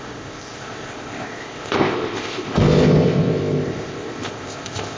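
A training partner's body hitting the judo-style mat as he is thrown and breaks his fall: a sharp slap about two seconds in, then a heavy thud less than a second later that rings on in the large hall.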